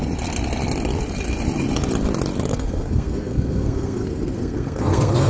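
Petrol hedge trimmer's two-stroke engine running steadily while cutting, getting louder about four and a half seconds in.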